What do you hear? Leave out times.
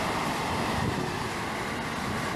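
Electric freight train's horn sounding three short blasts, the driver's greeting.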